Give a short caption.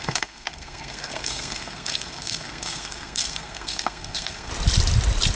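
Water pouring and trickling out of a plastic bottle, which is being emptied and rinsed. Several sharp clicks and knocks break through it.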